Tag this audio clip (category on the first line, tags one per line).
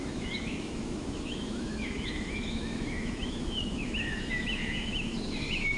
Soundscapes > Nature
alice-holt-forest
data-to-sound
artistic-intervention
Dendrophone
soundscape
nature
raspberry-pi
field-recording
phenological-recording
sound-installation
modified-soundscape
weather-data
natural-soundscape